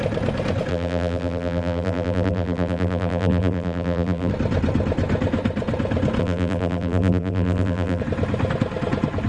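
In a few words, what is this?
boat engine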